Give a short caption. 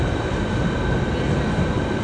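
Electric multiple-unit trains humming steadily at a station platform: a low rumble with several high, steady whining tones from the trains' electrical equipment.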